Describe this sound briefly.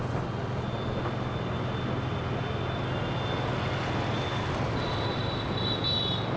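Steady road and traffic noise heard from a moving vehicle, with a constant low engine hum.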